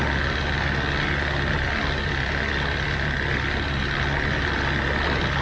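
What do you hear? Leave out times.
An engine idling steadily, a constant low drone with a faint higher hum above it.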